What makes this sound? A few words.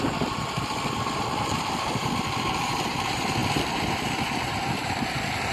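motor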